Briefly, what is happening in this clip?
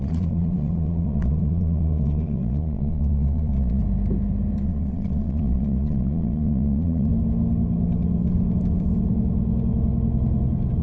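Engine drone and road rumble inside a moving VDL Futura coach. The rumble is low and steady, and the engine's pitch shifts a few times as the coach's speed changes.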